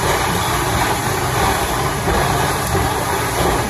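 Plush-toy stuffing machine's blower running steadily as it blows fluffy stuffing into a bear held at its nozzle.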